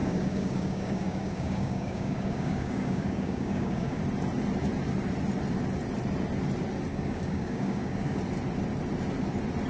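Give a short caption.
Steady drone inside the cab of a semi truck at highway speed: engine hum mixed with road and wind noise.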